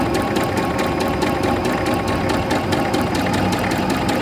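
Domestic electric sewing machine stitching steadily, a fast even run of needle strokes over the motor's hum, sewing fabric onto foundation paper at a short stitch length that perforates the paper closely.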